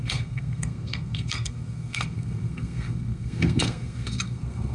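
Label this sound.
SSD enclosure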